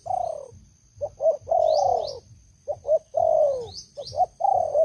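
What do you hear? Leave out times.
Spotted doves cooing over and over: short falling coo notes in quick runs with brief pauses. A small bird's high chirps repeat above the coos, over a thin steady high tone.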